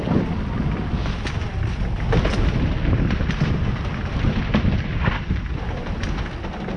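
Wind rumble on an action-camera microphone over the rattle of a Specialized Stumpjumper mountain bike riding fast downhill. Tyres roll over dirt and then over a wooden plank boardwalk, with short knocks and clatters several times.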